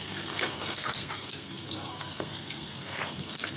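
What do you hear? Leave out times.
Water trickling from a tap.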